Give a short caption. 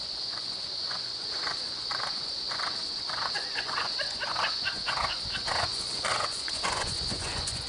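A horse cantering on turf, its hoofbeats falling in an uneven rolling rhythm.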